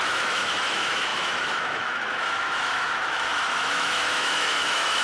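Sprint car's V8 engine running hard under race load, heard from on board the car. Its sound eases slightly around the middle, then builds again.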